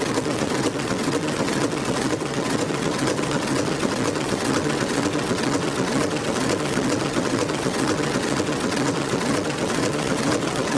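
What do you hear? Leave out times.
Werkspoor TM356, a 320-litre six-cylinder engine built in 1935, running steadily, with a fast, even clatter from its valve gear.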